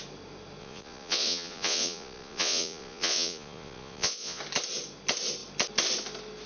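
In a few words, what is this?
airsoft pistol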